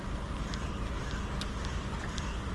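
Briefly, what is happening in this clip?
Steady low rumble of wind across the microphone, with water washing against the breakwater rocks.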